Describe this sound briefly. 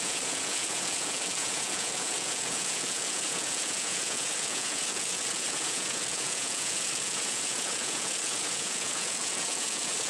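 Hail and heavy rain beating on a car's roof and windscreen, heard from inside the cabin as a loud, steady rush of impacts.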